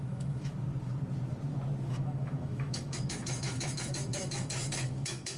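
A spoon clicking and scraping rapidly on stainless-steel and copper cookware, starting about halfway in, as butter is scooped into a hammered copper pan. Under it runs the steady low drone of a commercial kitchen's exhaust hood and gas burner.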